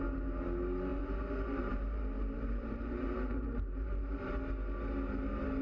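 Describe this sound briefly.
Mitsubishi Lancer Evolution X race car's turbocharged 2.0-litre four-cylinder engine, heard from inside the stripped cabin while lapping a track. The engine note climbs and drops again and again as the car accelerates and shifts, over a steady rumble of road noise.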